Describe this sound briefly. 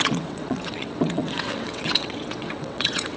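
Close-miked eating sounds: biting and chewing chicken and rice eaten by hand, with frequent small wet clicks and crunches.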